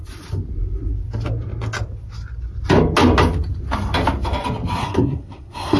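Handling knocks and rustling at a glass demijohn as the funnel is lifted off its neck and a rubber bung is pushed in, with the sharpest knock about two and a half seconds in.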